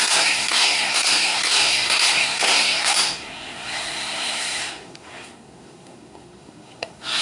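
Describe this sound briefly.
Combat Creatures Attacknid spider robot walking: its geared motors whir.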